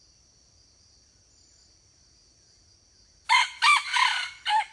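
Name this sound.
rooster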